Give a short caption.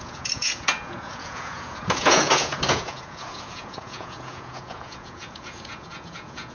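Socket ratchet clicking and metal clinks as the 27 mm spindle nut is spun off the front wheel hub.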